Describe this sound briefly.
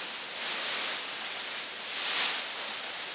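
White plastic bags rustling and crinkling in repeated swells as they are handled and brushed against.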